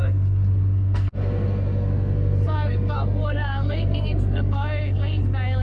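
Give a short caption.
A boat's inboard engine running steadily under way, a constant low drone that carries below deck, with voices over it at times.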